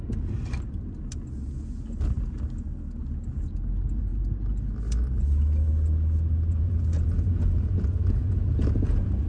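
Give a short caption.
Car driving, heard from inside the cabin.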